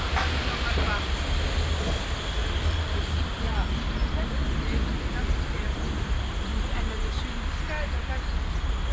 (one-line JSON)
{"title": "cologne, ubierring, ampel + strassenbahn - koeln, sued, ubierring, strassenbahnen", "description": "zwei strassenbahnen, morgens\nsoundmap nrw:", "latitude": "50.92", "longitude": "6.97", "altitude": "52", "timezone": "GMT+1"}